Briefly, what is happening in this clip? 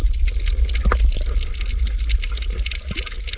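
Sound recorded underwater: a steady low rumble of moving water, with dense clicking and crackling throughout.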